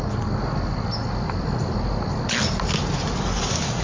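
Compound bow shot about two and a half seconds in: a sudden burst of string and limb noise at the release, then about half a second later a sharp crack as the arrow strikes the deer.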